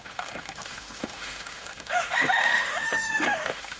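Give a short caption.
Raw pork being rubbed and pressed by hand on a stainless steel plate: wet squelching and sharp clicks against the metal, over a faint trickle of water.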